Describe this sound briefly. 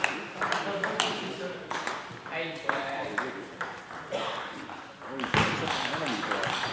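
Table tennis balls clicking off tables and bats in repeated short sharp knocks, over background voices in the hall.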